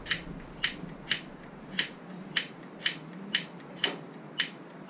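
Two-burner caravan gas hob's spark igniter clicking steadily, about twice a second, with ten sharp clicks, as the burner knob is held in to light the gas.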